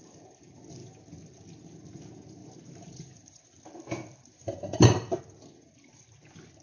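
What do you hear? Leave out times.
Scattered clinks and knocks of kitchen pots and dishes.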